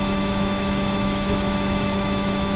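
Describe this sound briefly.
Transformer-type soldering gun humming steadily with its trigger held, its tip melting solder onto a rectifier's metal mounting plate.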